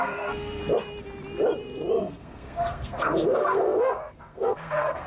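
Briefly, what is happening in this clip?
A dog barking repeatedly in short, uneven barks.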